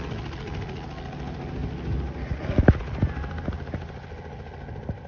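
Steady drone of aircraft engines overhead, with a few sharp clicks, the loudest about three seconds in.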